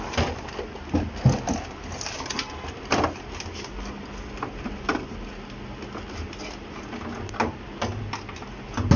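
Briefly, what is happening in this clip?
Plastic clicks and knocks of an HP Scanjet Enterprise 7500 scanner's housing and ADF cover being handled during disassembly.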